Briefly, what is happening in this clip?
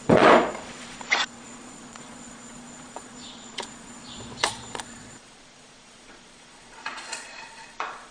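A hammer striking metal while bicycle headset parts are driven into place.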